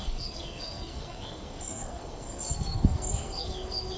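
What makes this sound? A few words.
cow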